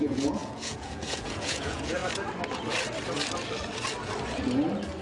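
Indistinct background voices with many short, irregular scraping and rubbing noises.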